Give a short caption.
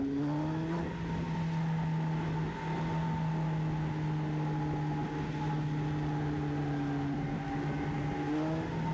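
Polaris Slingshot engine under way, its pitch stepping and gliding with gear changes and throttle.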